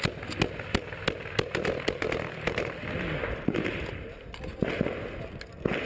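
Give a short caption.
Small-arms gunfire in a firefight: many sharp shots in quick succession, at times in rapid strings, with voices among them.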